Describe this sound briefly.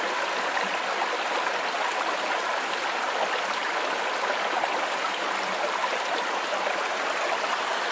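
Shallow woodland stream running over rocks and small cascades: a steady wash of water.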